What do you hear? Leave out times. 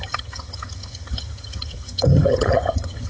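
Water gurgling and sloshing around a camera held underwater.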